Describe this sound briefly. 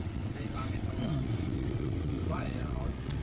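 Steady low rumble of street traffic.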